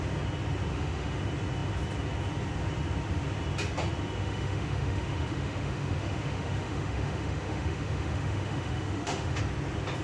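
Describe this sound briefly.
Steady rushing kitchen-stove noise: a covered wok steaming over a lit gas burner under the range hood, with a few light clinks of dishes here and there.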